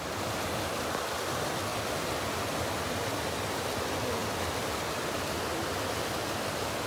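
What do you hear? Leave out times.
Mountain stream rushing over boulders and small cascades, a steady rush of water.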